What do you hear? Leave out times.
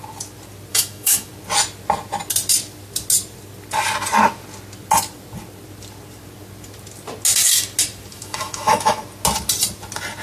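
Santoku knife chopping cooked beef on a plastic cutting board: irregular short knocks of the blade on the board, some with a brief ring, in scattered runs.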